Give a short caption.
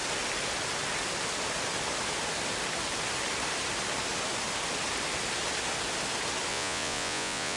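Waterfall water rushing in a steady, even roar.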